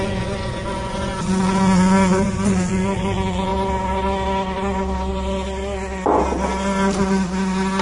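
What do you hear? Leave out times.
A housefly buzzing.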